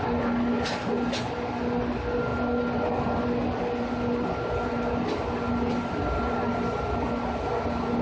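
Onboard running sound of a JR 205 series electric train with outer-fan traction motors, cruising with a steady rumble and a constant hum. Two sharp clicks about half a second apart come half a second in.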